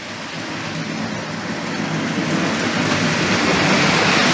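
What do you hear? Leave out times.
Hornby OO gauge model train running along the track past the camera: a steady rushing rattle of wheels on rail.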